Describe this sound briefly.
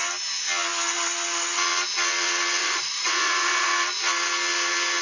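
Milling machine taking a roughing cut with an end mill through a metal block.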